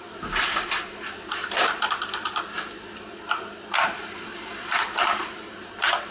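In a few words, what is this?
computer keyboard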